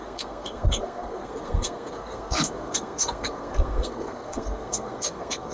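Close-up eating sounds of a person chewing fried rice: irregular sharp wet mouth clicks and lip smacks, a few a second, with a few soft low thumps.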